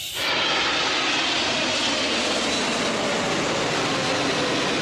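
Jet airliner with twin engines and landing gear down, flying over on approach, its engines giving a steady roar with a high whine that sinks slightly in pitch. The sound comes in about half a second in.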